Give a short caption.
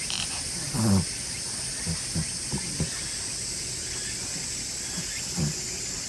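Small black Pomeranian sniffing and snuffling around: a run of short, soft huffs.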